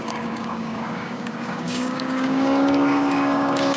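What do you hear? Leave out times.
Scattered sharp metal clicks from a screwdriver and wire terminals being worked on a fuse and relay box.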